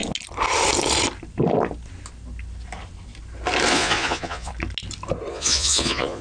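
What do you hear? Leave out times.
Close-up eating sounds: crunchy, wet chewing of a seaweed-wrapped triangle kimbap.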